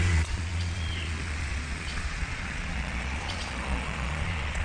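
Steady rain hissing on forest leaves and grass, with a few faint drop ticks. A low steady hum runs underneath and is the loudest part.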